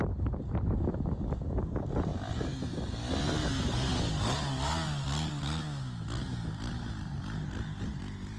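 Kawasaki KLX dirt bike's single-cylinder four-stroke engine running close by, revving up and down several times a few seconds in as the rear wheel throws up dirt.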